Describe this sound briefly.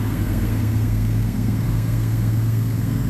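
Engine of an open tube-frame off-road buggy driving through soft sand, running loud and steady with its pitch shifting up and down as the throttle is worked.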